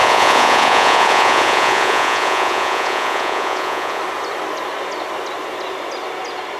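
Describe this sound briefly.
Red regional electric multiple unit running past on the near track.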